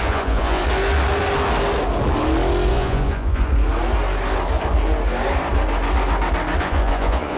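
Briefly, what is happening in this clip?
Pickup trucks doing burnouts and donuts: engines revving hard, their pitch rising and falling, over the steady noise of spinning tires on pavement.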